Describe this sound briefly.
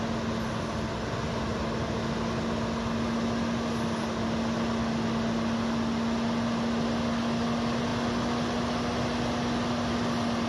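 Heavy diesel power pack of a multi-axle modular transporter running under load.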